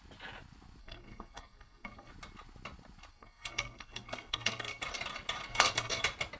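Light metallic clicks and clinks of a wrench nipping up the bolt through a motorcycle crankcase, scattered at first, with a quicker run of clicks about four and a half to six and a half seconds in.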